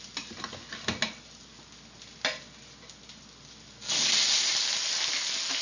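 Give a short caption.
Chopped garlic frying in oil in a steel wok, sizzling.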